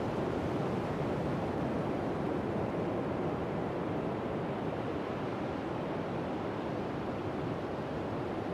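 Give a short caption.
Atlantic surf breaking and washing over a flat sandy beach.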